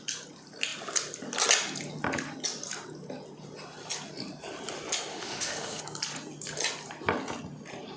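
Close-up wet eating sounds: irregular chewing, lip-smacking and squelching as fatty braised pork leg and rice are eaten by hand.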